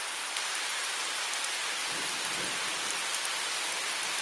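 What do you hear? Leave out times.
Heavy thunderstorm rain pouring steadily, hissing and splashing on pavement and leaves.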